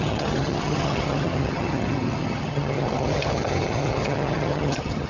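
Steady rushing of sea surf on a rocky shore, with wind buffeting the microphone. A few sharp clicks sound in the second half.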